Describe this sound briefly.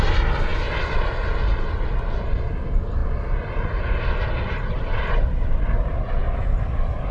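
Model jet's EvoJet 220 turbine running hard as the BVM Renegade flies past, a rushing whine that swells and sweeps in a phasing swoosh.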